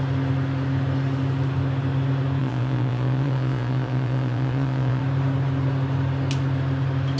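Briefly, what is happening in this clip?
Steady electric fan hum of a kitchen cooking appliance running, with a low drone.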